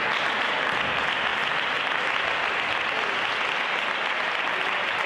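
Spectators applauding steadily: a dense, even clapping.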